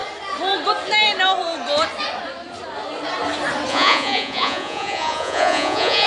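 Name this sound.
chatter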